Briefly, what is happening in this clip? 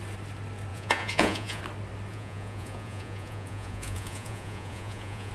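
Kitchen tongs tossing pancit canton noodles and vegetables in a metal pan, clinking and scraping against it.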